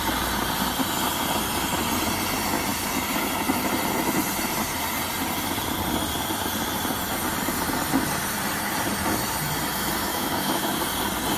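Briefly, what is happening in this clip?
Table CNC plasma cutter starting a cut.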